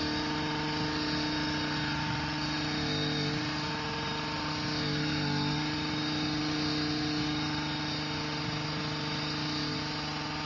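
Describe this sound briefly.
Small gas-powered garden tiller running steadily as it churns garden soil and compost into a clay bed.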